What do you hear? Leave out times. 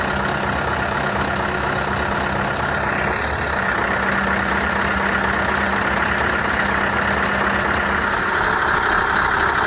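Scania hooklift truck's diesel engine running with its hydraulics working the hook arm up and back, a steady mechanical drone with a few sharp clicks.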